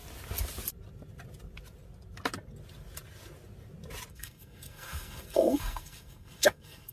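Packaging of a self-heating meal kit being torn open and handled: scattered crinkles and light taps, a short squeak about five and a half seconds in and a sharp click about a second later as a plastic water bottle is picked up.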